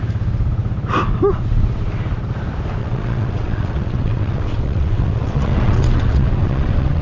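Wind buffeting the microphone with a low, steady rumble. A brief high-pitched call comes about a second in.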